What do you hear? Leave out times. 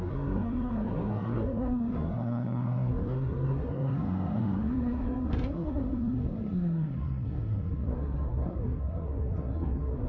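Dodge Viper V10 on a drag strip run. It idles at the line with a few blips.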